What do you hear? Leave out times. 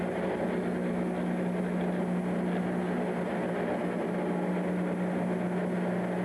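Steady mechanical hum with two held low tones and a rushing noise above them, from the drive machinery of a Doppler weather radar antenna turning inside its radome.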